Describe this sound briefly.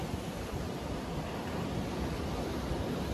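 Rough surf breaking and washing over a rocky shore and breakwater, a steady rushing noise with wind buffeting the microphone in low rumbles.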